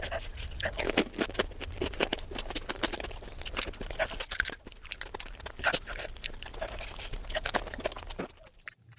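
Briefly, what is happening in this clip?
Close-miked eating of panipuri: crisp puri shells cracking under the fingers, crunching and chewing, with wet mouth sounds.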